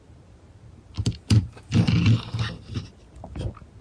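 Handling noise as a die-cast model car is moved and set down on a table: a sharp click about one and a half seconds in, then a brief rustle and a few faint clicks.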